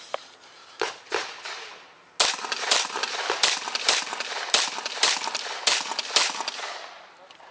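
Semi-automatic pistol firing a fast string of about eight shots, two to a target in four pairs roughly half a second apart, each report ringing briefly. Two fainter shots come about a second in, before the string.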